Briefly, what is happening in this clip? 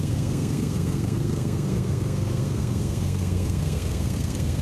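Motor scooter riding in road traffic: a steady low engine and road drone.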